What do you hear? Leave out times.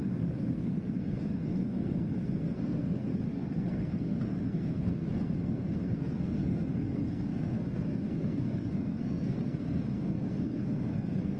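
Steady cabin noise of a Boeing 737-700 in flight on approach, with its flaps extended: the low, even rush of engines and airflow heard from a window seat over the wing.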